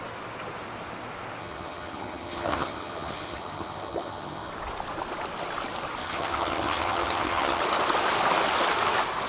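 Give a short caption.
A mass of farmed eels writhing and splashing in a shallow feeding pit around a lump of feed paste.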